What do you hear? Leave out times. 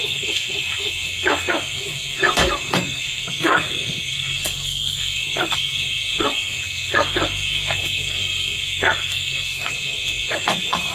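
Chorus of crickets trilling steadily, with many short frog calls scattered over it. The sound cuts out for a moment late on.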